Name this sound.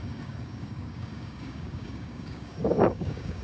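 freight train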